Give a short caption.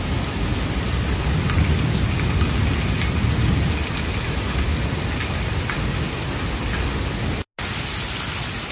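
Heavy rain falling steadily, a dense even hiss of downpour, broken by three brief silent gaps.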